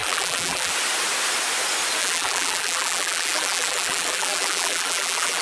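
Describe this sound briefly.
Twin waterfall, two streams falling into one plunge pool: a steady, dense rush of falling water.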